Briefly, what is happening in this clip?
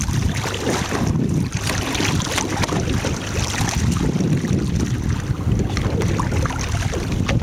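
Steady wind buffeting the microphone over water sloshing along a boat's side, with some splashing as a striped marlin is released by hand at the boatside and swims off.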